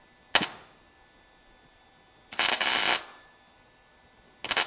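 MIG welder laying three tack welds, each a crackling burst: a short one about half a second in, a longer one of about half a second in the middle, and another short one near the end.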